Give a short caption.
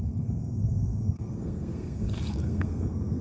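A hand digging for clams in wet, gritty sand: scattered short scrapes and clicks.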